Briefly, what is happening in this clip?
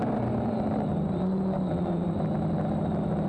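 DJI F550 hexacopter's brushless motors and propellers running, heard close up from a camera on the frame: a loud, steady hum.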